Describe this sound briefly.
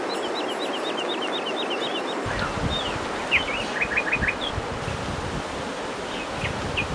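Birds chirping over a steady rushing outdoor background.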